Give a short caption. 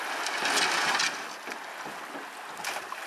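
Outboard motor of a small river motorboat running as the boat approaches, throttled down in steps.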